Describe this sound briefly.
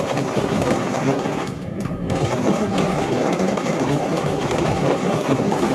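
Hand-cranked coffee grinder grinding whole coffee beans.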